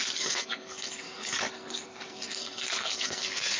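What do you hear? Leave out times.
Plastic poly mailer bag being torn open and crinkled by hand, with a bubble-wrapped package pulled out of it.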